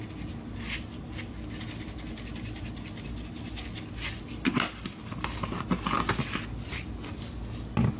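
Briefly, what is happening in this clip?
Spices shaken from handheld spice shakers: faint scratchy rattling.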